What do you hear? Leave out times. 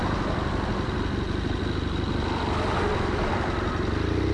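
Motorcycle engine running under way in traffic, its pitch rising and falling with the throttle several times, over a steady rushing noise of wind and road.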